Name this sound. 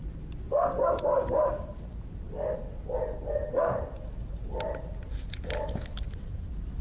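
dog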